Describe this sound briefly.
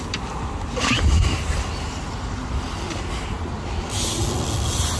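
Spinning-reel and rod handling noise while a hooked carp is played.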